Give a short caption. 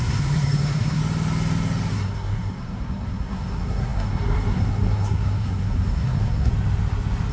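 A 1956 Dodge pickup's 350 crate V8, rated 330 hp, heard from inside the cab while driving. The engine note climbs as it accelerates.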